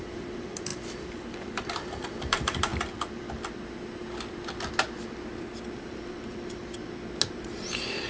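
Sparse light clicks and taps on a desk, a quick run of them about one and a half to three seconds in and single ones later, over a faint steady hum.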